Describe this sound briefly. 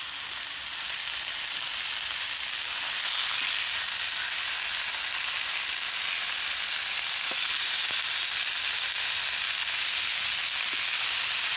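Chicken drumsticks sizzling as they fry in a pan, a steady crackling hiss with a few sharp clicks. It dips a little.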